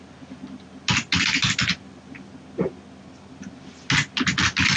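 Computer keyboard typing in two quick runs of keystrokes, one about a second in and one near the end, with a quiet pause between.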